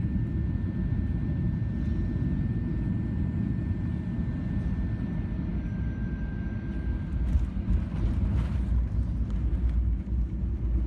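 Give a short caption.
Jet airliner cabin noise by the wing.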